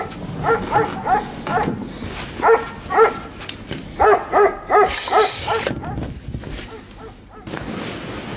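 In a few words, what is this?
dog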